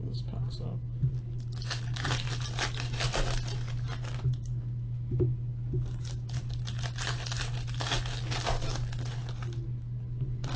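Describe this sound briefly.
Foil trading-card pack wrappers crinkling and tearing open, with cards being shuffled and handled in irregular bursts and a few sharp knocks against the table. A steady low hum runs underneath.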